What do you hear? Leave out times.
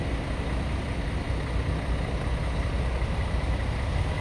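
Truck diesel engine idling steadily, a low even rumble.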